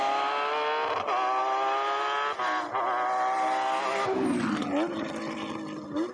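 Rally car engine at full throttle, rising in pitch through the gears with two quick gearshifts. About four seconds in, the note drops sharply as the car passes and lifts off, with two short blips, and the sound fades as it pulls away.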